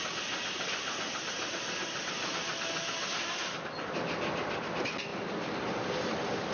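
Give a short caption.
Belt-driven circular sawmill at work.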